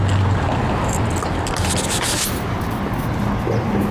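Street traffic noise, with a burst of rustling and scraping between about one and two and a half seconds in from a hand handling the phone against its microphone.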